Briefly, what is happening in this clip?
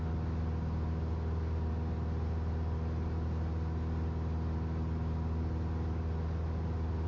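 Cessna 172's piston engine and propeller running steadily at high power during takeoff and climb, a loud even drone with a strong low hum, heard inside the cabin.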